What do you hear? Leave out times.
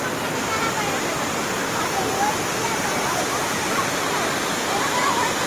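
Steady rushing of a waterfall, an even noise that holds at one level throughout, with faint voices of people scattered over it.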